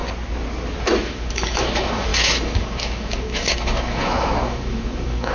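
Scissors cutting hot-stamping foil from its roll: one sharp snip about a second in, then a few fainter clicks as the foil is handled.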